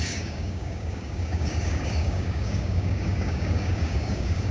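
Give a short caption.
Finger Lakes Railway diesel locomotives sounding the air horn in three blasts.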